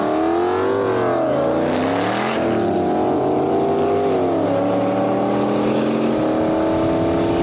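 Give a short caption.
Race cars launching and accelerating hard at full throttle, the turbocharged C5 Corvette's V8 among them: engine pitch climbs and dips again and again as they shift up through the gears.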